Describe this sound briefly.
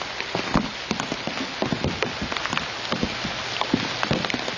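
Steady rain falling on leaves and grass stems, with many separate drops striking close by.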